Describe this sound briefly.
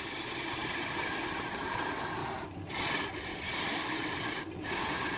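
Wood lathe running with a gouge cutting the spinning wooden blank, throwing off shavings.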